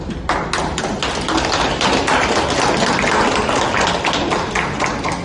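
Scattered applause from a small seated audience: irregular hand claps start about half a second in and thin out near the end.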